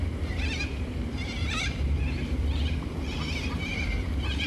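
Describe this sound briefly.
Flock of birds calling.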